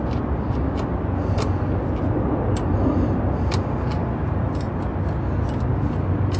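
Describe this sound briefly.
Scattered light metallic clicks and ticks of a half-inch open-end wrench working on battery terminal clamp nuts as the cables are tightened back down, over a steady low hum.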